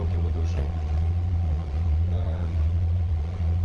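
Steady low drone of a passenger ferry's engine heard inside the cabin, with a faint steady hum above it.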